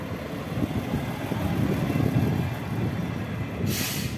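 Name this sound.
railcar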